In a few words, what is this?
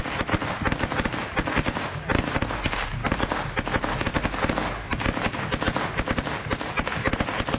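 firecrackers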